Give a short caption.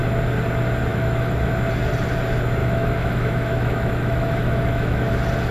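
Electric fireplace running with a steady low hum and drone.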